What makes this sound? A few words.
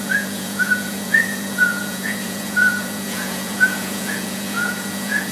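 whistling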